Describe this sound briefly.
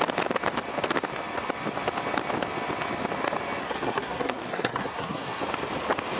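Lightning electric car's motor whining at speed over wind and road noise, with no engine sound.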